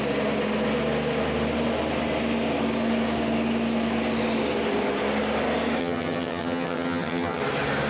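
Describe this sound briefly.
Car engine idling and running steadily, its pitch wavering up and down slightly now and then.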